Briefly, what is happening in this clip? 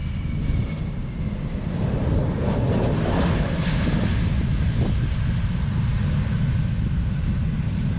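Large multi-engine jet aircraft taking off along a runway.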